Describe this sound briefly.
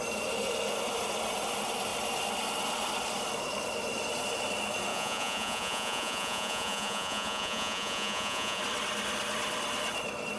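A fused-glass bowl ground on a wet flat lap grinder: the glass edge pressed against the spinning metal disc gives a steady gritty grinding with a high whine.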